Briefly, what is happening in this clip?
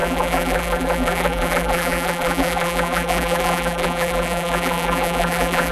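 IFA W50 truck's diesel engine idling steadily with an even, rapid clatter.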